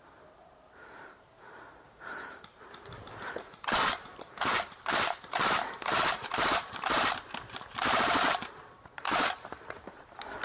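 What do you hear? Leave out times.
Northeast Sten MKV gas blowback airsoft gun firing.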